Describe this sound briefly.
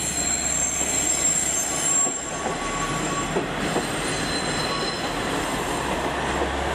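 Two-car JR Kyushu KiHa 47 diesel railcar running past, its diesel engine rumbling steadily.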